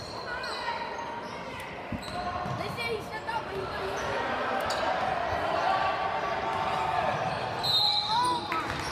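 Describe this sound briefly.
A basketball being dribbled on a hardwood gym floor, with short sneaker squeaks scattered through it. Voices from the onlookers carry in the echoing gym.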